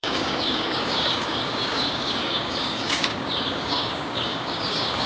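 Outdoor street ambience: a steady background hum with small birds chirping over and over in short, high calls. A brief click comes about two and a half seconds in.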